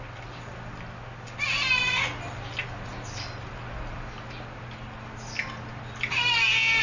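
A house cat meowing twice, once about one and a half seconds in and again near the end, the second meow a little longer.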